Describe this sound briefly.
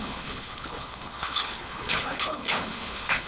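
Handmade burger patties sizzling on a flat-top griddle as a steel burger press and spatula smash them flat, with frequent clinks and scrapes of metal against the griddle.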